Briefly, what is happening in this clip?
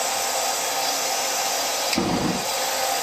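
Handheld hair dryer switched on as the air blower of a homemade propane forge burner.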